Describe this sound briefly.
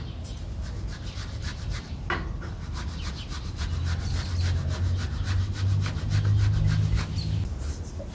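Cooked food being grated by hand on a metal box grater: faint scraping strokes.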